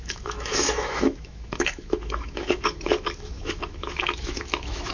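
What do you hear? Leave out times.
Close-miked eating: steady wet chewing and squishing of seafood-boil food soaked in butter sauce.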